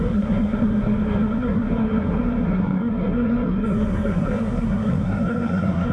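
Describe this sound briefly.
Motorcycle engine running at a steady cruising speed, a constant even drone.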